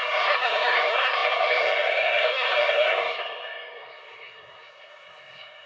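Steam locomotive whistle blowing one long, loud blast of about three seconds, then fading away.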